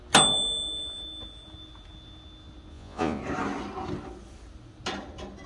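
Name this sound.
toaster oven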